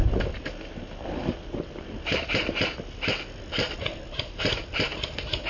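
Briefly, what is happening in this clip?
Airsoft guns firing.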